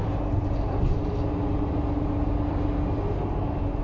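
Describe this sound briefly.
Ride noise inside a Mercedes-Benz Conecto G articulated city bus under way.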